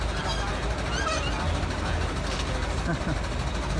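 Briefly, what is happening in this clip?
Truck engine idling steadily, under people talking.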